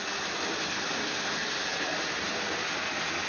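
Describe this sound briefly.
Model railway trains running on the layout's track: a steady whirring and rattling of the small electric locomotives and their wheels on the rails.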